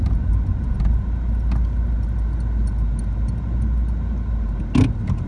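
Car cabin noise while driving slowly over a grass field: a steady low rumble of engine and tyres, with scattered light ticks and one louder knock about four and a half seconds in.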